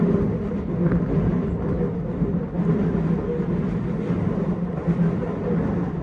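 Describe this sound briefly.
Keio 8000 series electric train running, heard from behind the driver's cab: a steady mix of motor and wheel-on-rail noise.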